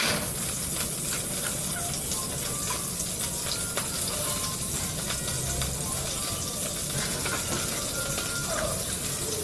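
Butter and a little oil sizzling in a small frying pan over low heat, a steady hiss with a few faint ticks. One sharp knock sounds just after the start.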